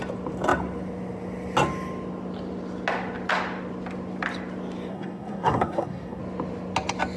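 Irregular sharp metallic clinks and knocks of engine parts and tools being handled while parts are fitted back onto a small engine, over a steady low hum.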